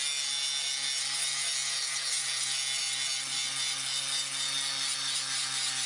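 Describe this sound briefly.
Angle grinder running steadily against the rusted frame rail under a car, a steady motor tone under the harsh grind of the disc on metal. The rail has rotted through with holes, and the rotten steel is being ground away.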